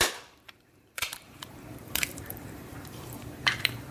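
A sauce-coated king crab leg shell snapped apart by hand with one loud, sharp crack about a quarter second in. A few smaller cracks and crunches follow later.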